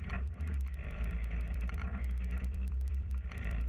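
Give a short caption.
TrailMaster 150 XRX go-kart's GY6 150cc single-cylinder four-stroke engine running under way, its pitch rising and falling with the throttle.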